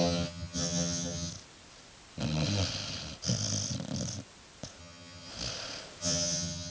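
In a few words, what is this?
dog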